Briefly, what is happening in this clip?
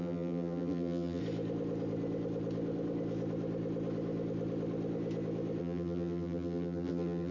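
Nissan GT-R R35's twin-turbo V6 idling steadily.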